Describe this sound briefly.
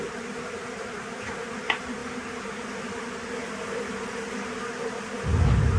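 Honeybees buzzing steadily.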